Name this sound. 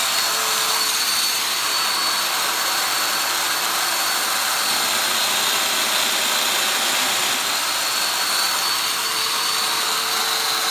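domino joiner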